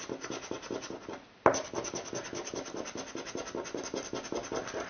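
Latex coating of a Rubbelstar scratch card being rubbed off with a flat scraper: quick, faint back-and-forth scratching strokes, broken by a short pause and a light tap about one and a half seconds in.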